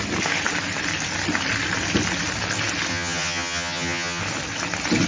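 Marinated soya chunks deep-frying in hot oil in a pan, giving a steady sizzle.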